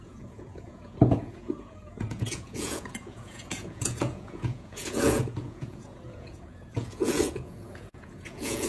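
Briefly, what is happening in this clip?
Chopsticks and porcelain plates clinking and clattering in short, scattered knocks, with a few longer slurps of noodles being sucked up.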